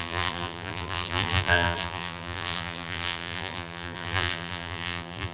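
Clear plastic zip-top bag crinkling faintly in the hands as its zip seal is pressed and worked, in a string of irregular crackles.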